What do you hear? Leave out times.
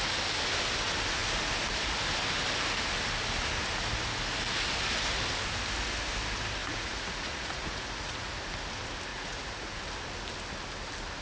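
Heavy rain pouring down on a street, a steady hiss that swells louder a few times.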